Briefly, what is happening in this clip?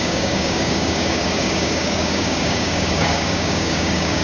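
SCM Accord 30 FX-M CNC machining center running: steady machine noise with an even hiss and a low hum.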